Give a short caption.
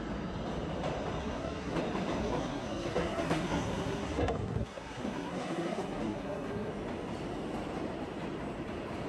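R160 subway train pulling into an underground station: wheel and rail rumble building as it comes in.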